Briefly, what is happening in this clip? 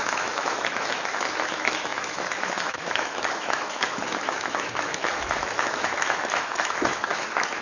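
An audience applauding.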